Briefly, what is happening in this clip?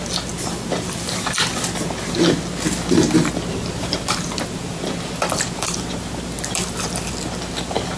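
Close-miked chewing of king crab meat and noodles, with many short sharp wet clicks and smacks scattered throughout.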